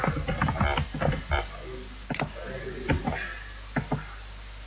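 Computer keyboard keys clicking in a quick run of typing for about the first second and a half, then a few single, separate clicks, the sharpest about two and a half seconds in.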